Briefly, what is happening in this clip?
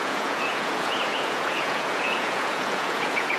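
Steady rush of a waterfall and its rocky stream cascade.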